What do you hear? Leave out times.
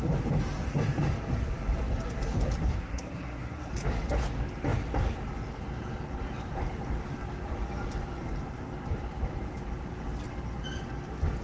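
Running noise inside a Ueno-Tokyo Line commuter train: a steady rumble with sharp wheel clacks over rail joints and points.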